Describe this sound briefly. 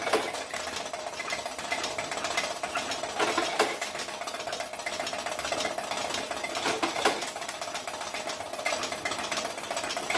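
Homemade automatic cigarette-making machine with a revolver-cylinder mechanism running while it makes filter cigarettes from moist kretek tobacco. A steady hum runs under fast mechanical clatter.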